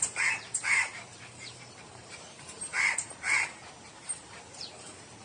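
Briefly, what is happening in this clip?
Birds calling.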